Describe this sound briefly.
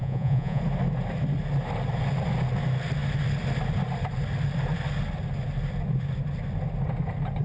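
A 2011 Subaru WRX's turbocharged flat-four engine running steadily and loudly as the car drives a dirt and gravel rally course, with road noise from the loose surface under the tyres.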